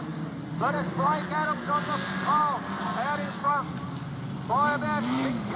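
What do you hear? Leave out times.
Several speedway junior sedans racing on a dirt oval, their engines running steadily with repeated rises and falls in pitch as the drivers come on and off the throttle through the turns.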